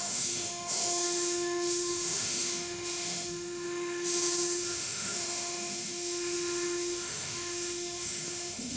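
A steady machine hum with overtones, and a high hiss that comes and goes in stretches of about a second.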